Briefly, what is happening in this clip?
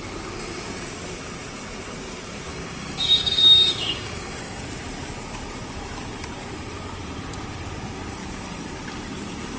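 Chicken wings deep-frying in a large iron kadai of bubbling oil over a gas burner, a steady sizzle and burner noise under street background noise.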